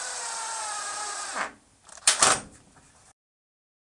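Power drill driving a screw up through the sled base into a solid-wood fence, its motor whine sinking slowly in pitch as it slows under the load of the screw. The drill stops about one and a half seconds in, followed by two short knocks, the second one louder, and the sound then cuts off.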